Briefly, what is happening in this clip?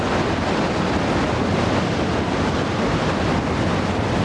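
Steady rushing of a large, powerful whitewater river in heavy rapids.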